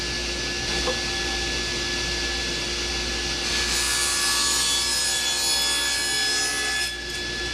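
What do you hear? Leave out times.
Table saw running and ripping plywood panels.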